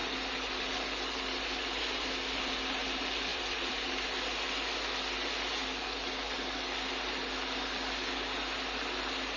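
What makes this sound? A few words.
frying meat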